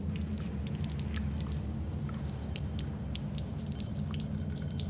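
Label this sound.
crackling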